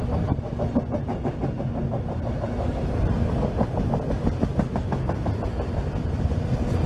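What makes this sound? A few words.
freight train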